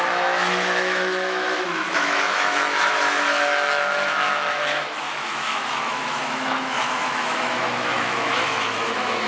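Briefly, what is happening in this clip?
Classic racing cars' engines running hard on a circuit, several at once, each climbing in pitch as it revs and dropping sharply at each gear change as the cars sweep past one after another.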